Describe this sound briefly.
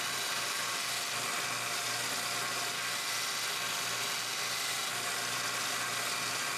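Small belt grinder running steadily, a constant motor hum under belt hiss, as a knife blade is held to the belt to sharpen the edge.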